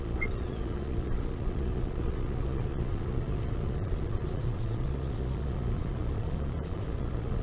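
Steady low hum, with a short, high, pulsing trill repeated three times about three seconds apart.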